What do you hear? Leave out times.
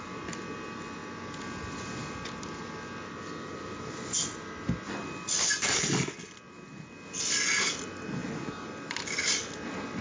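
Dry grains rattling and hissing as a hand scoops and sweeps them over a sack, in several short bursts.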